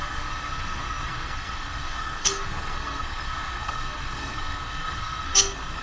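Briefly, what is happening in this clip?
Dover elevator car descending.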